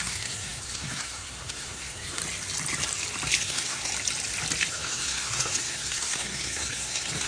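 Tap water pouring in a steady stream onto fish in a basin, splashing and trickling over them, with a few faint knocks.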